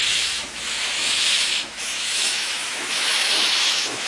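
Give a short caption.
Steam locomotive chuffing.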